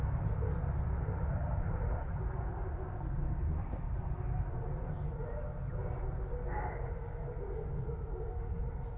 Pod Lipą, Borsuki, Poland - (835c AB) birds and approaching engine
Recording of birds, some approaching engine (not sure was it a car or maybe a plane), and an unknown machine pitch.
Recorded in AB stereo (17cm wide) with Sennheiser MKH8020 on Sound Devices MixPre6-II